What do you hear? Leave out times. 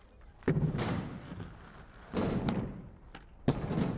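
Inline skate wheels rolling and striking rough concrete in a series of pushes and landings.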